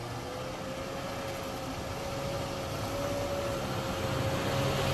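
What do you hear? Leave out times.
Heavy vehicle's engine running and growing louder.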